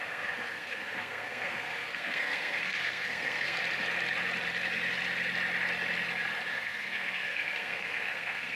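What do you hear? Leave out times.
Steam-hauled passenger train pulling away.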